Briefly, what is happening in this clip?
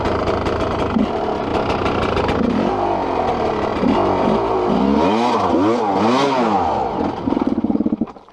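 Dirt bike engine, coming in abruptly and revved up and down in repeated throttle blips, with steadier running in between.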